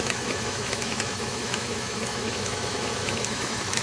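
KitchenAid stand mixer running at low speed, its flat beater working salted butter in a stainless steel bowl, with scattered light clicks over a steady motor noise.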